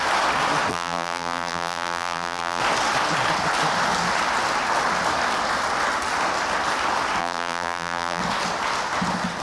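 Audience applauding, a steady dense clapping that tapers off over the last couple of seconds.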